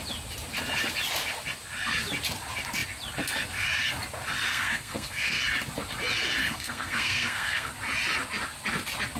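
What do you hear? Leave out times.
A flock of egg-laying ducks quacking.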